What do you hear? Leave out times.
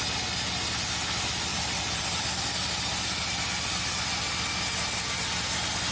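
Portable band sawmill running steadily, its engine and band blade cutting along a log as the saw head advances.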